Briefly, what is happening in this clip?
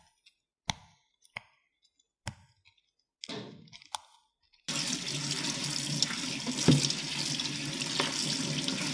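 Fresh Thai basil and mint leaves being plucked from their stems, heard as scattered small snaps and rustles.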